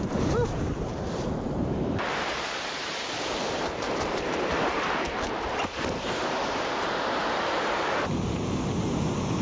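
Ocean surf washing up the beach, with wind rumbling on the microphone. For several seconds in the middle the rumble drops out suddenly and a bright hiss with scattered clicks takes over, then the rumble returns.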